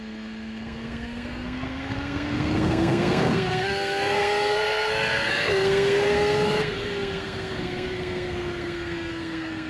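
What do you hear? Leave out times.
BMW S1000RR superbike's inline-four engine at racing speed, revs falling into corners and climbing hard out of them with quick gear changes.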